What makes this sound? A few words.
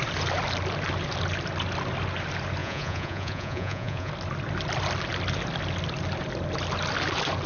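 boat engine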